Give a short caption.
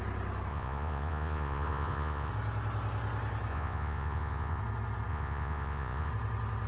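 Two-stroke Detroit Diesel in a 1976 fire truck running at idle.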